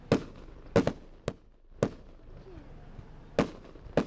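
Aerial firework shells bursting overhead: about seven sharp bangs at uneven intervals, a couple of them in quick pairs.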